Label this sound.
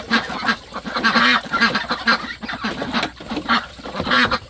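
waterfowl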